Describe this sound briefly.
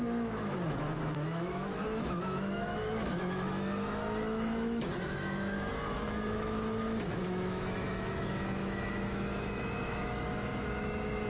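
Ford Fiesta R5 rally car's turbocharged 1.6-litre four-cylinder engine driven hard on a stage, revs climbing and dropping again and again through gear changes and lifts for bends.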